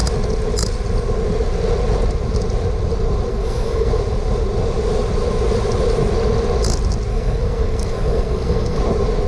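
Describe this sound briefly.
Steady, loud wind rush on the microphone of a GoPro riding on a road racing bicycle at speed, with a few brief clicks.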